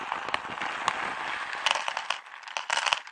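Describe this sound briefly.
Dry cat kibble pouring from a crinkly bag of Purina Friskies into a plastic bowl. The bag rustles.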